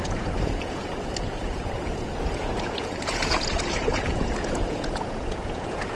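Shallow seawater washing over rocks and pebbles of a tide flat: a steady wash of water noise, with a few faint crackles about halfway through.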